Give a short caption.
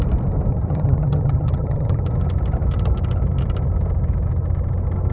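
Jabiru light aircraft engine throttling back, its pitch falling.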